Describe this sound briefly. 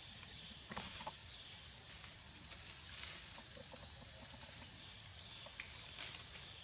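Steady, high-pitched insect chorus droning without a break, with a few faint brief clicks.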